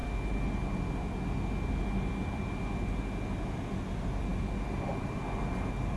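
Interior running noise of a Yamagata Shinkansen Tsubasa train on the move: a steady low rumble from the wheels and track, with a faint steady high tone over it.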